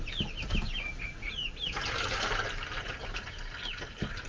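Baby chicks peeping in short, falling chirps; about two seconds in, liquid is poured from a glass bottle with a brief splash, under the peeping.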